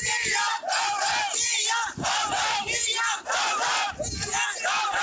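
A crowd of protesters shouting slogans together, loud and continuous, in repeated rising and falling calls with short breaks between them.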